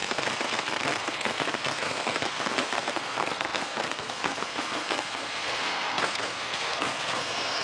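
Fireworks going off in a dense, continuous crackle of many small pops in quick succession. Near the end a high whistle starts and falls slightly in pitch.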